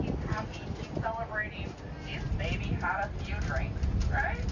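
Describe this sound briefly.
Indistinct talking over the low rumble of a moving open-top tour vehicle, with wind on the microphone.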